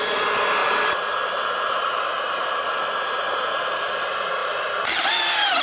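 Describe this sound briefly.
Handheld electric heat gun blowing steadily against a truck door to soften sun-baked vinyl decals.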